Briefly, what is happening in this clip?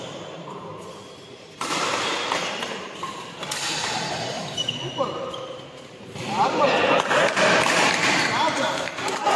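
Badminton doubles play in a large hall: racket strikes on the shuttlecock and players' shoes on the court.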